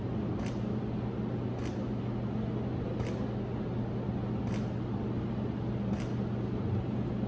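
Camera shutter firing about six times, one short click roughly every second and a half, over a steady low hum.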